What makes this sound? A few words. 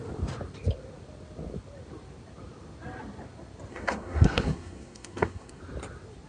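silence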